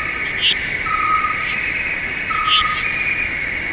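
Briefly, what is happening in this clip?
Night-time nature ambience.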